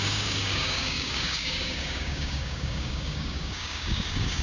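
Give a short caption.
A lorry's diesel engine running steadily, with a broad hiss over the low rumble.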